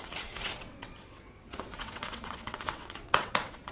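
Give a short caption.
Paper cutouts and a clear plastic sheet being handled: crinkling and rustling in irregular bursts of sharp clicky taps, with brief pauses between them.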